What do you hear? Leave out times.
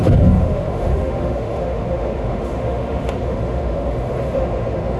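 ET127-series electric multiple unit running along the line, heard from inside the car as a steady rumble.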